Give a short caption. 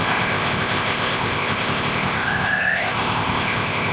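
A vehicle's engine running steadily under dense road and wind noise, heard from inside the open-sided vehicle while it is moving.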